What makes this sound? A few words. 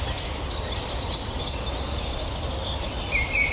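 songbird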